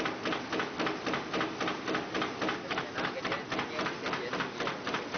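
Automatic paper cup fan cutting machine running, cutting fan-shaped blanks with a loud, regular clatter of about four strokes a second over its steady running noise.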